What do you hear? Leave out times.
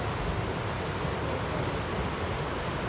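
Small creek rushing over rocks in whitewater: a steady, loud rush of water.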